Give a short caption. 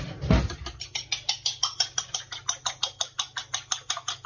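An egg being beaten by hand in a bowl.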